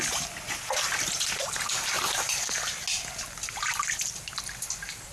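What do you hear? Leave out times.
Hands digging in waterlogged mangrove mud and shallow water, making irregular sloshing, small splashes and wet squelches and clicks.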